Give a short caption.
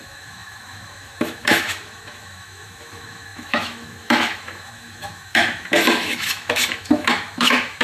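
A plastic spatula knocking and scraping against a metal tray and a pan as grated carrot and zucchini are pushed into the pan.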